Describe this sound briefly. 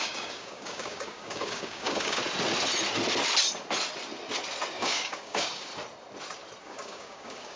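Railroad cars rolling directly overhead, heard from between the rails: steel wheels grinding on the rails with sharp clickety-clack clacks as the wheel sets cross rail joints. The sound swells and fades several times as successive cars and their trucks pass.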